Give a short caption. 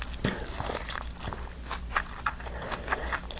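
Eating sounds of a person biting and chewing curried meat off the bone: a dense, irregular run of short wet clicks and smacks.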